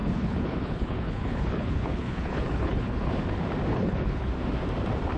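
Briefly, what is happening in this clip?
Steady, heavy wind noise rumbling on a GoPro Hero 7 Black's microphone, mounted on a scooter riding at speed, with road noise underneath.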